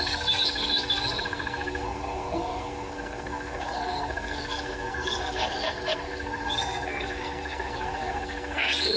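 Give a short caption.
Bush dawn chorus.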